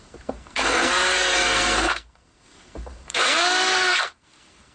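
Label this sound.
cordless drill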